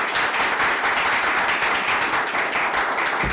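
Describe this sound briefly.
Audience applauding.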